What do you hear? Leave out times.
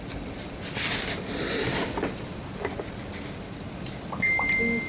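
Scattered light taps, clicks and rustles of a foam sponge being dabbed onto a hand-held plastic miniature, over quiet room tone.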